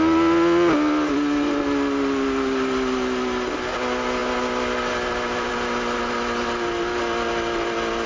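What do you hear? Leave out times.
BMW S1000XR's inline-four engine running on the road.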